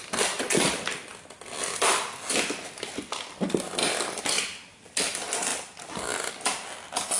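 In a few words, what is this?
toy car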